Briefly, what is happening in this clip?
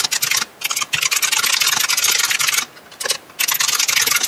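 Typing on a keyboard with round, typewriter-style keycaps.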